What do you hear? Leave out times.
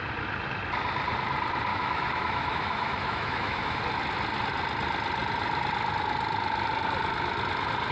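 Small vintage Massey Ferguson tractor engine running steadily while pulling a mounted plough and turning on the headland.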